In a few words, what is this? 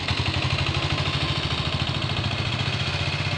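engine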